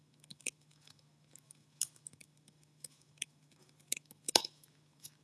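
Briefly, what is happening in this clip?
Computer keyboard keys clicking in short irregular runs of typing, over a faint steady hum.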